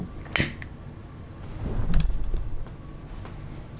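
Handling noise of battery cables and heat-shrink tubing being worked in the hands: a sharp click just over half a second in, then a loud low rumbling thump about two seconds in that lasts most of a second, with faint small clicks around them.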